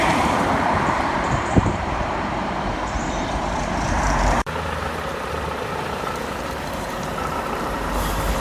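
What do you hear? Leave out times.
Sheffield Supertram Siemens-Duewag tram approaching and passing on street track: a rising and falling motor whine and wheel rumble that peak mid-way.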